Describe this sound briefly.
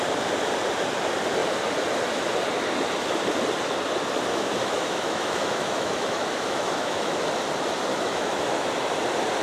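Floodwater rushing in a steady flow.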